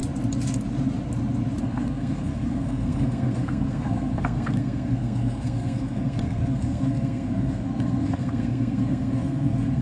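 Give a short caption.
Steady low kitchen hum.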